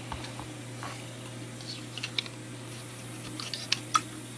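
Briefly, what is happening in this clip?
Scattered light clicks and taps of small tools and a plastic bottle being handled on a workbench, over a steady low hum.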